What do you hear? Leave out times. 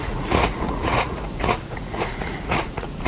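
A person chewing a mouthful of frosted oat cereal with marshmallows in milk: a run of faint, irregular little crunches.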